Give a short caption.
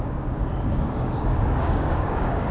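Wind rumbling on the microphone of a moving bicycle rider, over street traffic noise.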